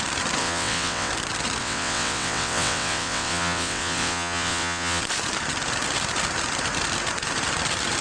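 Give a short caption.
Standard Fireworks Laserquest firework fountain burning.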